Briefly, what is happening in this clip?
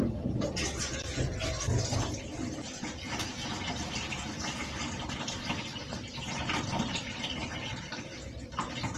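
Hands at a stainless steel kitchen sink: scattered clinks and knocks of jars and containers being handled.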